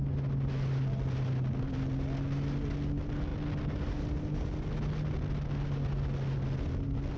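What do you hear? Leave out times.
Wind rushing over the microphone of a camera on a moving sport bike, with the motorcycle's engine running at a steady cruise underneath.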